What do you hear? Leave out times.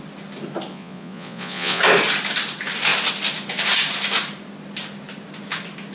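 Irregular rustling, crinkling and clicking of small items being handled at a kitchen worktop, in flurries, over a steady low hum.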